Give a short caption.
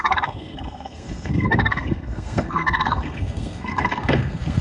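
Domestic tom turkey gobbling again and again in short rattling bursts.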